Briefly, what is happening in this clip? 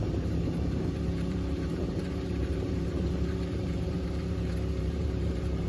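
Side-by-side UTV engine running under way on a dirt track, heard from inside the open cab with wind noise on the microphone.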